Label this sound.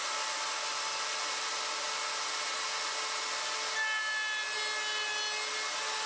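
router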